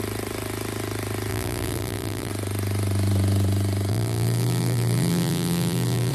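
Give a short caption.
Saito FA-50 four-stroke single-cylinder glow engine running on a test stand, turning its propeller.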